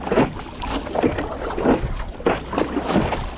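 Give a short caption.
Paddle strokes splashing and water slapping against a stand-up paddleboard, in short irregular splashes, over a low wind rumble on the microphone.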